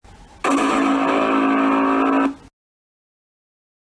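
A single steady, buzzy pitched tone with many overtones, held at an even level for about two seconds from about half a second in, then cut off suddenly.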